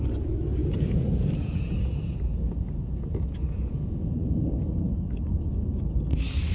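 Steady low rumble of outdoor background noise, with a few faint clicks and a short burst of hiss near the end.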